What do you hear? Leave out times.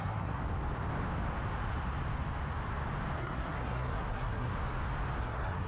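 Steady road noise of a car travelling at highway speed: a continuous rush of tyre and wind noise over a low engine drone.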